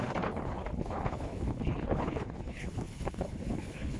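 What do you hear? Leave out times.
Wind buffeting the microphone in a steady rush, with small sea waves washing against shoreline rocks.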